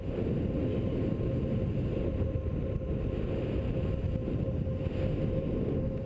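Wind noise from the airflow of paraglider flight buffeting the camera microphone: a loud, steady rush with a thin steady tone under it, easing briefly near the end.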